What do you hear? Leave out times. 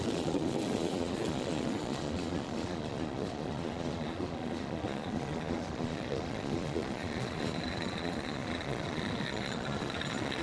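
Coal hopper cars of a freight train rolling steadily past close by: a continuous rumble and clatter of steel wheels on rail.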